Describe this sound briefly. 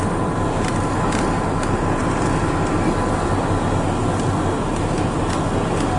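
Steady running noise of the Tramway du Mont Blanc's electric rack railcar heard on board, with a thin steady whine.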